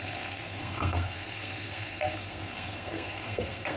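Onion-tomato masala sizzling in a frying pan as it is stirred with a plastic spoon, with a few light knocks of the spoon against the pan, about a second in, after two seconds and near the end.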